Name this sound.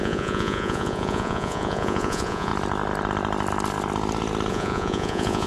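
chainsaw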